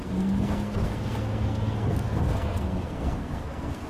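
Car engine and road noise heard from inside the moving car's cabin: a steady low engine drone over tyre rumble, with a few light knocks.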